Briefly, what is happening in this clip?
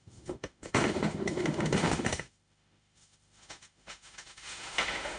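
Pieces of hard dried beef jerky clattering and scraping onto a metal baking sheet as they are tipped and slid off plastic dehydrator trays, with the trays knocking and sliding as they are handled: an irregular run of clicks, taps and scrapes.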